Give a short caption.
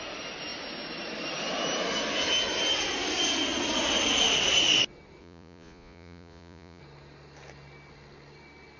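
Twin General Electric TF34 turbofan engines of a Fairchild Republic A-10 Thunderbolt II flying low past.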